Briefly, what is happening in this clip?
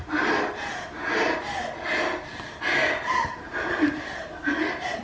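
A woman's wordless emotional vocalizing at a studio microphone during a dubbing take.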